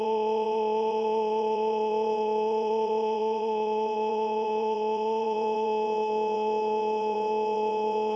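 A loud, long scream held at one steady pitch without a break.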